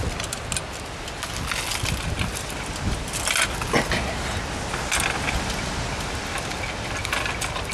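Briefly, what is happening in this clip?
Scattered sharp clicks and clacks of metal fittings.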